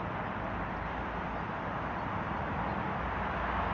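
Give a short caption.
Steady outdoor rushing noise with no distinct events.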